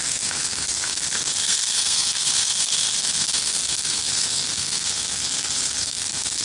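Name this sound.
frying fish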